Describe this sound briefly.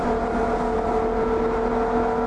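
Škoda 14 Tr trolleybus running, heard from inside the cabin: a steady electric whine of several tones over a low road rumble.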